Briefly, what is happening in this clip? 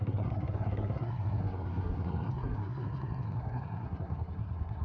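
Two-wheel power tiller's single-cylinder diesel engine running under load through wet paddy mud.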